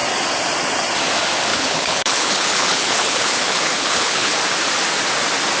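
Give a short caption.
Waterfall cascading over rock slabs: a loud, steady rush of falling water.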